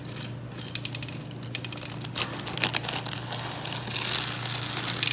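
Light, irregular clicking of plastic aroma beads being pushed about with a nail inside a metal cookie cutter on a nonstick baking sheet, stray beads ticking against the pan. A plastic zip-top bag rustles about three to four seconds in.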